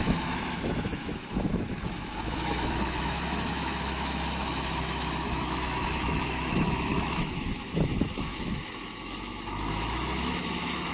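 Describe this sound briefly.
Diesel engine of a Belarus MTZ tractor running, its revs rising and falling, while the tractor is bogged down in a waterlogged field and being pulled out.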